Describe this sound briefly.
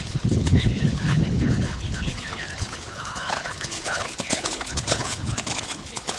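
Hoofbeats of a ridden horse moving over an arena's sand footing, with a person's voice at times.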